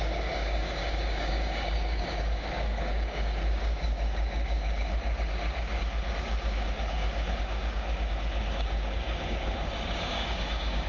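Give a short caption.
A pair of Direct Rail Services Class 57 diesel locomotives pulling away, their two-stroke EMD engines working hard.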